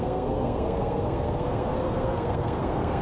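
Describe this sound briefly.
Two drag-race cars, a single-turbo 2JZ Toyota Supra and a supercharged Mustang Cobra, running at low revs with the pitch drifting up and down while staging.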